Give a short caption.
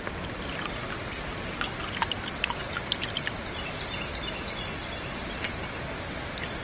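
Water trickling steadily from the spout of a ceramic pet drinking fountain into its bowl, with scattered sharp drips and ticks.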